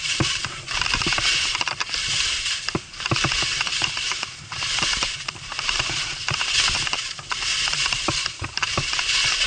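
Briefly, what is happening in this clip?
Skis scraping and hissing over wind-crusted snow during an off-piste descent. First a steady hiss.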